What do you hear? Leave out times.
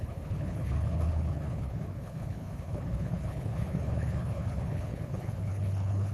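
Engine of a GMC dually pickup truck running at idle, a steady low rumble.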